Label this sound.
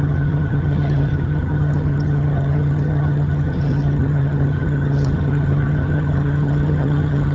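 train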